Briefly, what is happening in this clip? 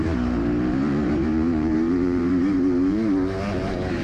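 KTM 250 SX-F's four-stroke single-cylinder motocross engine at race pace, its pitch repeatedly climbing under throttle and dropping off as the rider accelerates, shifts and backs off.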